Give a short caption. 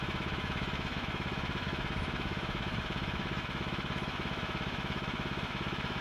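Gasoline engine of a Woodland Mills HM122 portable bandsaw mill running steadily, driving the blade.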